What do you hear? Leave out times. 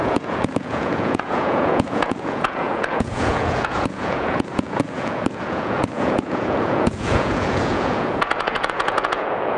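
Aerial fireworks going off in a dense, continuous barrage.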